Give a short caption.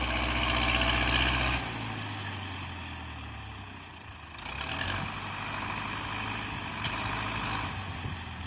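Zetor 6045 tractor's diesel engine pulling a reversible plough through a field in third gear, running steadily under load and growing louder as the tractor comes closer.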